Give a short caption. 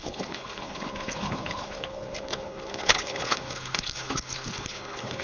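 Keys jingling and clicking in a door lock as the door is unlocked and pushed open, with scattered rattles and clunks.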